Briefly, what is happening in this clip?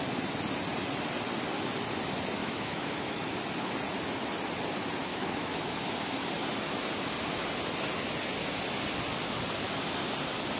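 Floodwater of the Koshi River rushing and churning through the barrage: a steady, unbroken noise of turbulent water.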